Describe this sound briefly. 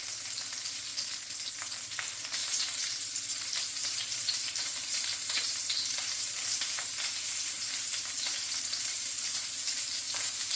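Sausages frying in a pan on a gas stove: a steady high sizzle with frequent small pops and spits of fat.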